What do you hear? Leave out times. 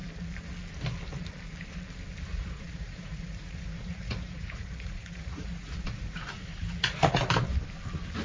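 Lamb mince and gravy sizzling in a frying pan on a gas hob, a steady low frying sound.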